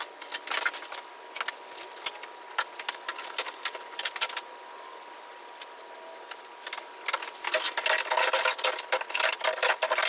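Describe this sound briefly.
Hands and tools working on a pickup's headlight assembly.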